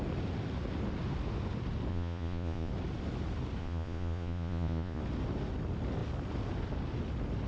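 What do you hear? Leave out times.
Wind buffeting the microphone of a moving car, a steady loud low rumble mixed with road noise.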